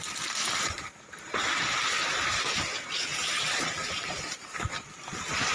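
Leaves and stems rustling and swishing as someone pushes through dense undergrowth, in about four separate brushing passes with small cracks and snaps among them.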